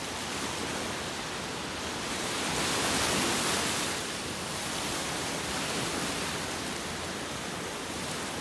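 Ocean surf washing onto a shallow sandy beach, a steady rush of breaking waves that swells for a moment about two and a half seconds in as a wave breaks close by.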